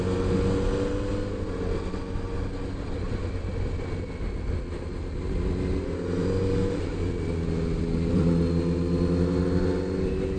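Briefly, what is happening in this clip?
Kawasaki inline-four motorcycle engine under way, repeatedly revving up in pitch and dropping back as it shifts gears and rolls on and off the throttle.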